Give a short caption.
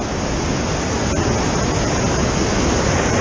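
Whitewater rapid rushing over rocks, a steady churning water noise.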